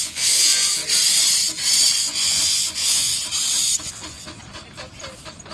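Miniature steam locomotive moving off with its cylinder drain cocks open: loud steam hissing in pulses about twice a second. The hiss cuts off about three and a half seconds in, leaving the quieter running of the train as it rolls away.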